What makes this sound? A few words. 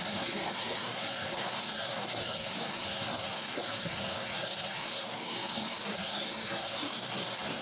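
running water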